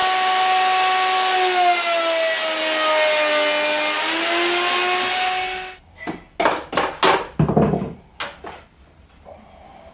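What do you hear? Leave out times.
Electric plunge router on a circle jig running with a steady whine while routing MDF.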